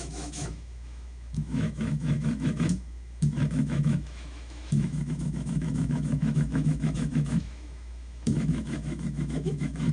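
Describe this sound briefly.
Hand ink brayer rolled back and forth over an inked woodcut relief block, a rubbing, faintly crackling sound as the roller spreads the ink.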